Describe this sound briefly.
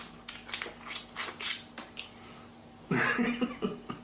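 Boiled crayfish shells being cracked and peeled by hand, with chewing.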